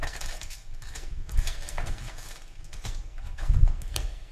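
Irregular clicks and taps of things being handled on a desk, with two low thumps, about one and a half seconds in and near four seconds in.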